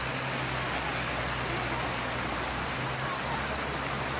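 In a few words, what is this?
fountain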